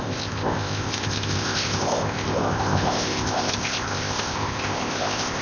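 Water from a garden hose pouring and splashing onto a wet dog and a concrete floor, a steady hiss that comes up just after the start and grows slightly louder.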